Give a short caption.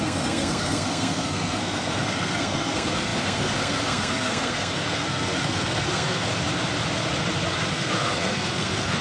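Pacific Coast Shay geared steam locomotive passing close by as it shoves open passenger cars upgrade, its exhaust and running gear working hard.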